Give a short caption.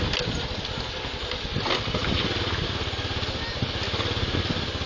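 Suzuki motor scooter running along a rough dirt road: a steady engine and road rumble with scattered knocks and rattles.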